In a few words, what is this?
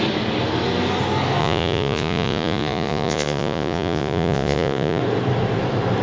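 motorcycle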